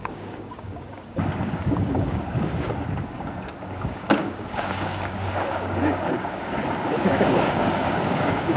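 Water splashing and churning as a rhinoceros thrashes in a pool with a large ball toy. It starts suddenly about a second in, with one sharp knock partway through.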